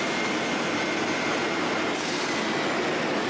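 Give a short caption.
Circular edge-trimming saws cutting magnesium oxide (MgO) boards on a production line: a loud, steady, hissing machine noise with a high whine.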